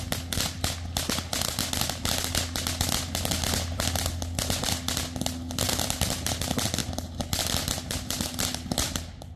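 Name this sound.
firework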